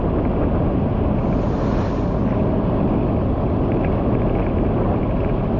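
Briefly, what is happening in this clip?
Steady, loud low rumble of road and wind noise from a vehicle travelling at about 50 km/h on a paved road.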